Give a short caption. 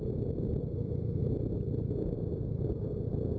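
A motorcycle being ridden along a road: a steady low rumble of the engine mixed with wind noise on the handlebar-mounted microphone.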